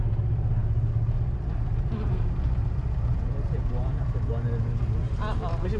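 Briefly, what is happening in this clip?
Motorcycle engine of a sidecar tricycle running steadily as it cruises along, a continuous low rumble.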